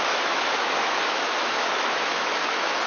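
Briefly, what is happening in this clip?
A small rocky stream running steadily over stones, rock structures and woody debris.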